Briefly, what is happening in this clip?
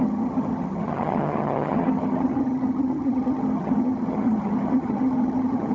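Small motorboat under way, its outboard engine running steadily with water rushing and splashing along the hull.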